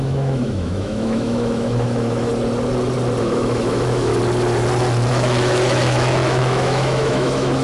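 Diesel semi truck engine running hard under full load while pulling a weight-transfer sled, a steady deep drone that climbs in pitch about half a second in and then holds, growing louder toward the middle.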